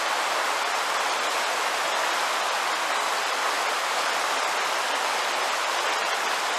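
Fast river rapids rushing steadily, an even wash of whitewater noise close around the microphone.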